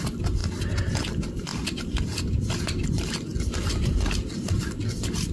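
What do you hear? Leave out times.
Baseball trading cards being flipped quickly one by one through a stack of 2024 Topps Series 1 base cards: a faint run of irregular clicks and slides of card stock.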